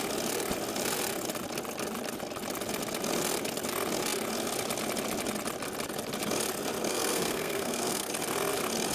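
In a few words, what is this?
embroidery machine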